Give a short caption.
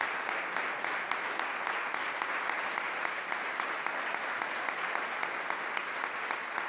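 Audience applauding.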